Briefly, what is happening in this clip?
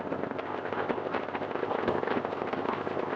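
Arno Silence Force VF40 table fan running at top speed. Its airflow rushes steadily and evenly over the microphone close in front of the grille.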